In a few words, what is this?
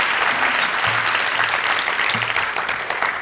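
audience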